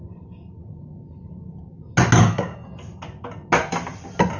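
Steel spoon knocking and clinking against a wire-mesh strainer and steel bowl as boiled macaroni is tipped in: two sharp knocks about two seconds in, then a handful of lighter clinks.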